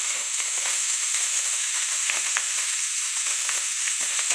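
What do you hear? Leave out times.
Rava-coated small fish shallow-frying in oil on a flat pan, a steady hissing sizzle that swells louder several times.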